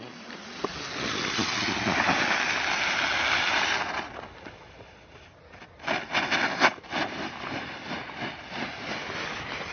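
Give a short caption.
Small ground fireworks going off.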